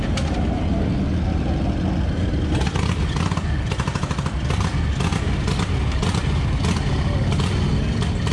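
Vintage motorcycle being kick-started. From about two and a half seconds in, its engine runs with sharp, uneven exhaust pops over a steady low engine rumble.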